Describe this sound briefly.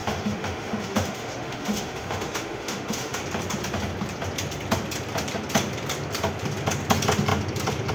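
Many computer keyboards being typed on at once, a dense, continuous clatter of overlapping keystrokes.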